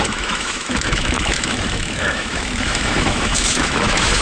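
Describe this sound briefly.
Electric mountain bike's tyres rolling over dry, loose dirt on a downhill trail. The chain and frame rattle and clack over bumps.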